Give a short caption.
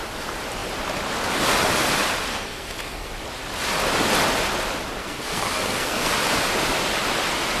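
Small waves breaking in the shallows and washing up a sandy beach.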